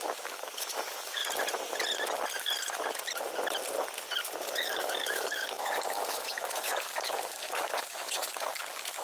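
Rustling and crinkling of fabric packing pouches with clear plastic windows and mesh pouches as they are handled and pressed into a hard-shell suitcase, with many small clicks and taps. There is one sharper knock about six seconds in.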